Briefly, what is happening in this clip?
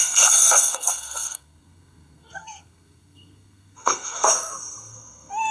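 A cat meowing.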